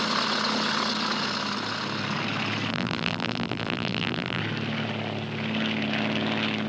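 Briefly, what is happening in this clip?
Floatplane's radial piston engine catching with uneven sputtering pops.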